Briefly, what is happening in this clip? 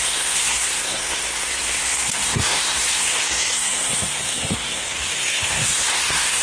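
Pork, potatoes and vegetables sizzling steadily in a cast-iron kazan over a fire.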